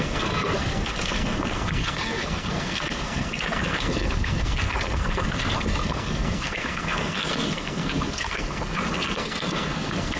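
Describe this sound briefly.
Kayak paddling on a river.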